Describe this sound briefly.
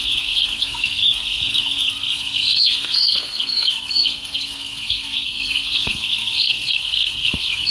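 A large flock of young chicks peeping all together, hundreds of short high chirps overlapping into a steady chorus.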